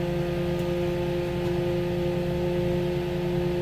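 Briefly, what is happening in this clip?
A tractor-drawn aerial ladder truck running, heard from inside its rear tiller cab.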